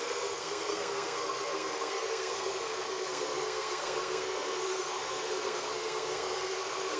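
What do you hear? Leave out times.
Motorcycle engines running steadily at speed as the bikes circle the vertical wooden wall of a Wall of Death drum, a loud continuous drone with no let-up.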